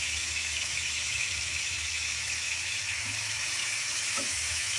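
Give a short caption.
Bluefin tuna steaks sizzling in hot oil in a frying pan: a steady hiss with a few sharp pops of spattering oil scattered through it.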